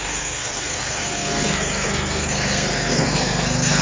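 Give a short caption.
Multi-needle quilting machine running steadily: a continuous mechanical whir with a steady hum and hiss.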